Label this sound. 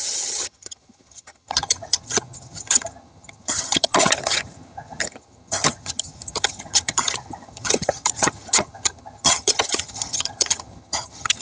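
power ratchet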